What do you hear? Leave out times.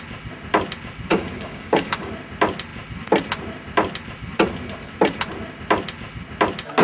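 High-heeled shoes stepping up wooden stairs.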